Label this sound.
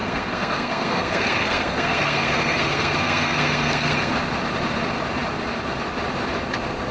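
truck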